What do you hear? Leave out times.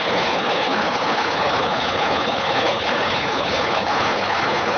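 Light aircraft's engine and propeller heard from inside the cockpit, a loud steady drone with wind and rushing noise through the takeoff roll on a grass strip and the climb-out.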